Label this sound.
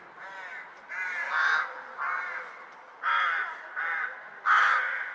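crow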